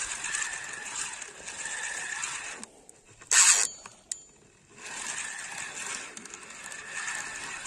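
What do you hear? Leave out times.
Carp fishing reel being wound in while playing a hooked carp.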